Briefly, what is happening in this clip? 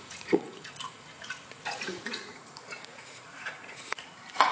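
Hands handling a welded aluminium coolant tank.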